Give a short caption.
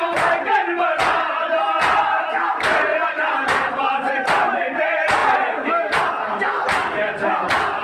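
Congregational matam.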